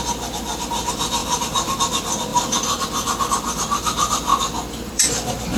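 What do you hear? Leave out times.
Manual toothbrush scrubbing teeth in quick back-and-forth strokes, faint and close.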